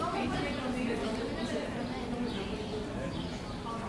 Velissariou, Corfu, Greece - Velissariou Square - Πλατεία Βελισσαρίου
Locals chatting. A motorbike's engine in the background.
Kerkira, Greece, 17 April 2019